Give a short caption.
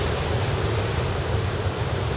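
Ocean surf breaking over rocks: a continuous rushing wash of white water that swells a few times as bigger waves come in.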